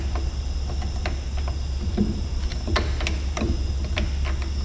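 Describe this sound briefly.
Irregular light metal clicks and ticks of a hand tool working a stuck, rounded-off threaded part loose on a Cat D3C dozer's pilot control joystick, over a steady low hum.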